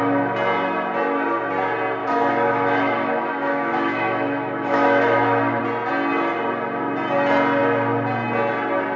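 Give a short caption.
Several swinging church bells ringing together in a dense peal, strikes overlapping continuously, over a deep humming tone that swells and fades in a slow pulse.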